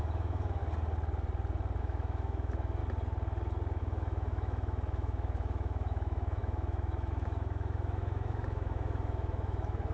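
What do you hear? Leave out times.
Motorcycle engine running steadily on the move.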